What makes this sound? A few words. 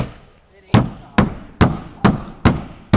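wall panel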